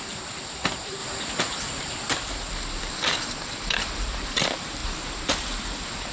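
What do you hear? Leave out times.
Hand hoes chopping into garden soil.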